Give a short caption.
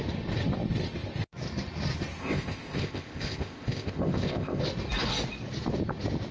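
Passenger train running along the track, heard from the doorway of a moving coach: a steady rumble of wheels on rail with a run of clickety-clack over the rail joints.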